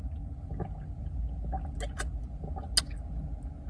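A man drinking from a plastic sports-drink bottle, with faint swallowing and a few short clicks from lips and bottle about two and three seconds in, over the low steady rumble of a car cabin.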